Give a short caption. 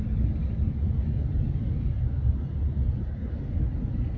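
Turboprop military transport plane taking off and climbing away: a steady low rumble of its engines and propellers.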